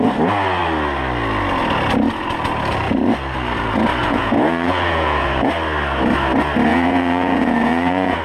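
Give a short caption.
KTM 125 EXC two-stroke enduro motorcycle revving hard, the throttle opened and closed over and over as it climbs a steep dirt trail.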